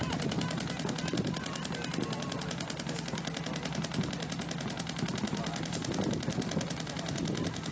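Paintball markers firing rapidly and without a break, a fast, even rattle of shots.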